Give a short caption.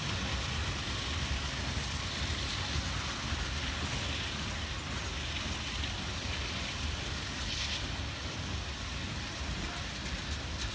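Freight cars rolling past close by: a steady rumble and rattle of steel wheels on rail with an occasional clank.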